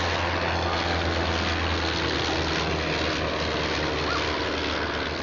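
Sopwith Camel's rotary engine and propeller droning steadily as the biplane flies past, swelling slightly about one and a half seconds in and then easing.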